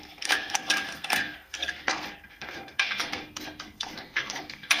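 Metal clicking and clinking, several irregular clicks a second, as a steel sleeve nut is spun onto a wheel stud with a hand tool against a polished aluminium truck wheel.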